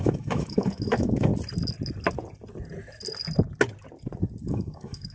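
Choppy waves lapping and slapping against something close by, with scattered sharp knocks and clicks from fishing gear being handled.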